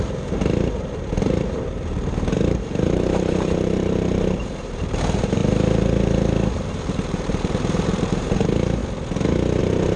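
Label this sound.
kart engine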